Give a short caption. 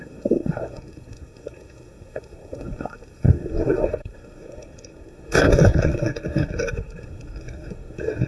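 Underwater sound through an action camera's waterproof housing during a freedive.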